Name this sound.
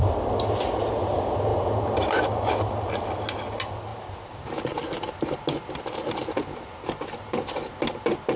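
stirring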